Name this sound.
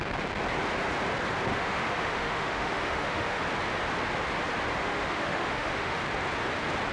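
applause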